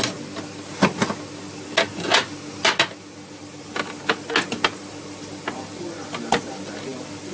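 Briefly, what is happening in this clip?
Hot oil spitting and popping around meatballs shallow-frying in a non-stick pan.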